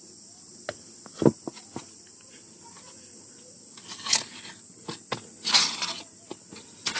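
Handling noise as a small Bluetooth speaker circuit board and its wires are moved about on a styrofoam and paper worktop: scattered light knocks, the loudest a thump about one and a half seconds in, and a few short rustles later on, over a steady high hiss.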